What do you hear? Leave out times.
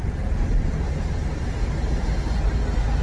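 A car driving on city roads: steady low rumble of engine and tyres, with a few brief knocks.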